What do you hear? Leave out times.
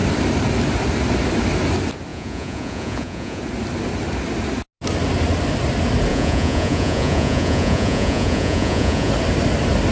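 Rushing stream water: a loud, steady hiss of flowing water, broken by a few very short drop-outs.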